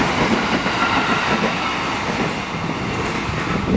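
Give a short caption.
A TM 6000 Series electric commuter train passing over the rails.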